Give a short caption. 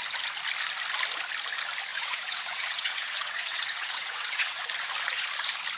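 Stream water flowing and trickling steadily.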